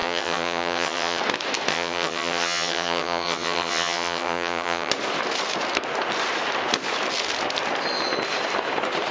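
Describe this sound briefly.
Fireworks and firecrackers going off all over a city at once: a dense, unbroken crackle of many overlapping bangs, with a few short whistles now and then.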